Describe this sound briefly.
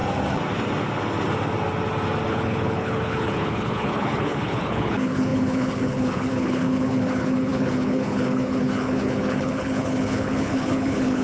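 A self-propelled John Deere forage harvester chopping maize, with tractors pulling tipping trailers alongside: a steady drone of large diesel engines and the chopper.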